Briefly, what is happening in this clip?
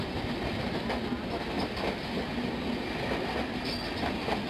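Red-and-grey Rajdhani Express passenger coaches rolling slowly past a platform, a steady rumble with the wheels clicking over rail joints throughout.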